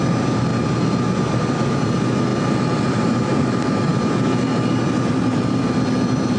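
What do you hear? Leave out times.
Steady cabin noise inside an Embraer ERJ-135 climbing out after takeoff: its two rear-mounted Rolls-Royce AE 3007 turbofans running at climb power, with a low hum and a few steady whining tones over the rushing air.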